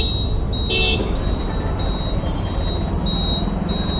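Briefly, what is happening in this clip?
Road traffic heard from a scooter at a crossing: a steady low rumble of engines and passing cars.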